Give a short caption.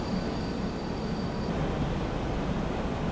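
Loud, steady airport apron noise.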